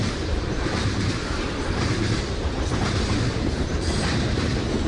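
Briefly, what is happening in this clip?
Freight cars of a long mixed freight train (tank cars, centerbeam flatcars, boxcars) rolling past close by: a steady heavy rumble with a regular clickety-clack of wheels over the rail joints.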